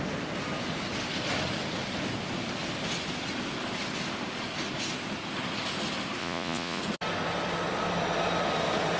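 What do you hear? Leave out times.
Freight wagons rolling past over a viaduct with a steady rumble and wheel clatter.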